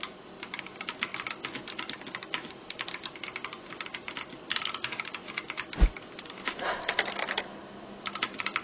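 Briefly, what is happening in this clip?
Continuous typing on a Monstargear Ninja71 mechanical keyboard fitted with pre-lubed C3 Equalz Banana Split linear switches, the board sitting directly on a wooden desk without a desk mat.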